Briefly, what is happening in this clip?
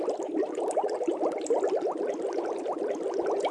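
Aquarium water bubbling steadily, a dense stream of small pops over a low rush of water.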